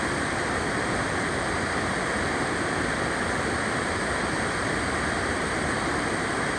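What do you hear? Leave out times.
River water rushing steadily over a rocky ledge into white-water rapids, an unbroken even rush.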